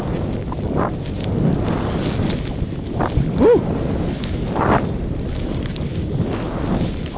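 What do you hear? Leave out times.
Skis running and turning through deep powder snow, with a steady rush of wind over the helmet-mounted microphone.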